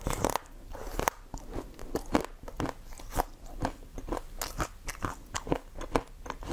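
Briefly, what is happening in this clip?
Close-up eating sounds: a person bites into and chews a yellow, sprinkle-coated sweet stick, giving a dense, irregular run of sharp crunches and chewing.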